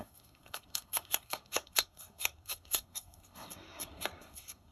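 Quick, light clicks, several a second, from small paper cutouts and small scissors being handled on a craft cutting mat, with a brief soft paper rustle a little after three and a half seconds in.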